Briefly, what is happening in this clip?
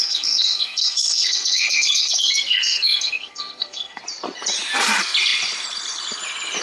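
Small birds chirping.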